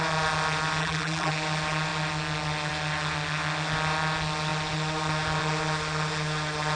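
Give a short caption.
H4 680 multirotor drone's electric motors and balanced propellers running in flight, heard from the drone's own camera: a steady buzzing hum of many stacked tones.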